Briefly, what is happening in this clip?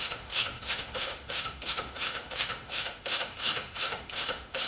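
Hand socket ratchet wrench clicking as it runs down the bolts of a power steering pump bracket.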